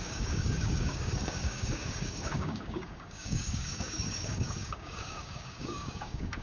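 Wind buffeting the microphone aboard a small boat at sea, a steady low rumble with a high hiss that drops away twice, and a few faint clicks.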